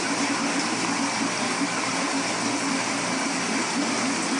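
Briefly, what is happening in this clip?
Steady churning and bubbling of aquarium water from a running filter or pump.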